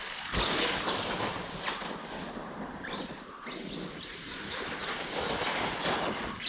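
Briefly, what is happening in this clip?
Large electric RC truck running through wet snow: a rushing noise that swells and fades.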